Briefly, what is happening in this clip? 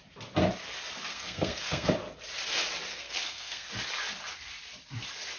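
Plastic packaging rustling as a small knife is unwrapped and handled over a cardboard box.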